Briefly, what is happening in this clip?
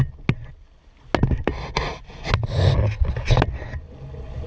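A canoe being poled down a fast, flooded creek: water rushing and gurgling around the hull over a low rumble.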